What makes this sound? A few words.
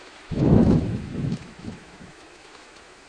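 rumble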